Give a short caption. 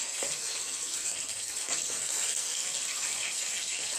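Hot oil sizzling steadily in a kadhai after frying okra: an even hiss with many small crackles.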